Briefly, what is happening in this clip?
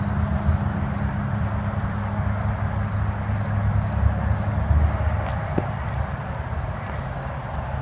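Steady high-pitched chorus of crickets and other late-summer insects.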